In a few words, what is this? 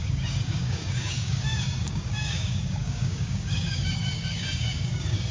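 animal call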